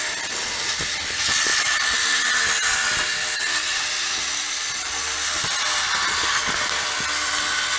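Tightrope Walking Gyrobot's battery-driven gyroscope wheel spinning at high speed: a steady, high-pitched whir. A few light clicks and paper rustles come from a booklet being handled.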